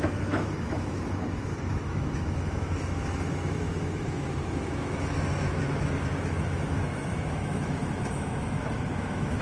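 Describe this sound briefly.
2013 Komatsu PC360LC-10 excavator's six-cylinder diesel engine running steadily as the upper structure swings round and the boom is lowered and stretched out.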